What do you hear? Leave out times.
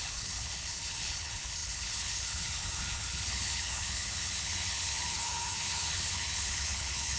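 Freight cars rolling past with a steady rush of steel wheels on rail.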